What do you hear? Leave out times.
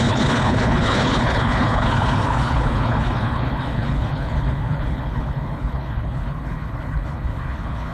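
Airbus A300-600 freighter's twin jet engines at take-off power as the aircraft climbs out overhead.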